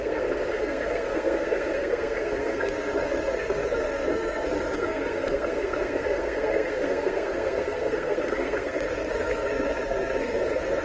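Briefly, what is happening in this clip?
Steady underwater ambient noise picked up by a GoPro in its waterproof housing: an even, muffled hiss with faint steady tones running through it.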